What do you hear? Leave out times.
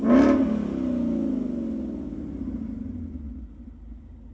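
Ford Mustang S550 GT 5.0-litre V8s with aftermarket exhausts, revved while parked.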